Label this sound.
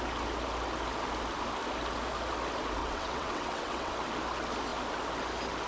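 river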